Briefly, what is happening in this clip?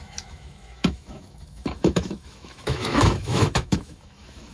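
Several sharp knocks and clatters.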